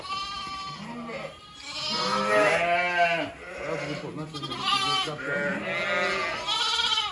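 Lambs bleating over and over, several wavering calls overlapping one another, loudest about two and a half seconds in.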